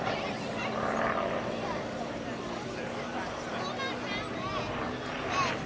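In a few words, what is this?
aircraft engine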